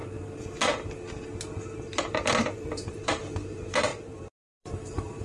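Whole amla (Indian gooseberries) set down one by one into a metal saucepan with a little water, giving about half a dozen sharp knocks and clinks, the loudest about half a second in. A steady low hum runs underneath.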